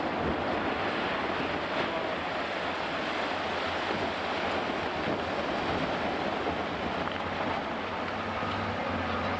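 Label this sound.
excavator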